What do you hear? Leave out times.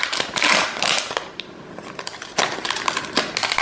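Foil wrapper of a Panini Prizm basketball card pack crinkling and tearing as it is ripped open by hand.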